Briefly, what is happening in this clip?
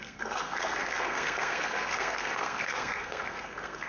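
Audience applauding.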